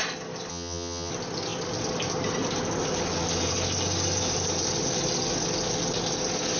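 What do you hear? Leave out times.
Brill fillet frying in butter in a frying pan: a steady sizzle.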